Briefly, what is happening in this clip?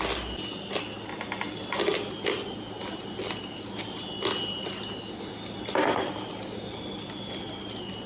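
Close-up eating sounds: soft chewing and rice being mixed by hand on a steel plate, with scattered light clicks and taps of dishes.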